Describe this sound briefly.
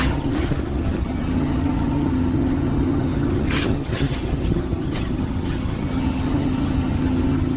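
A vehicle's engine running at a steady speed while driving over a bumpy dirt track, with a few sharp knocks or rattles from the bumps.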